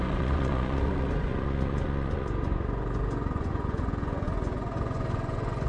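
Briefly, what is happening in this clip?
Motorcycle engine running steadily while riding on a rough dirt road, with wind and road noise and small clicks and rattles.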